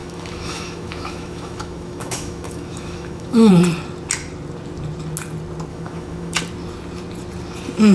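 Close-up chewing of a mouthful of smash burger, with small wet mouth clicks. Two short falling hums from the eater come about three and a half seconds in and again near the end.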